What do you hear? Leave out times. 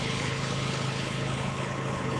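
A motor running steadily: a constant low drone with a hiss over it.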